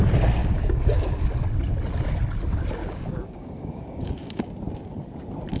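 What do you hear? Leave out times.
Wind buffeting the microphone and water splashing as a hooked fish thrashes at the surface beside the boat.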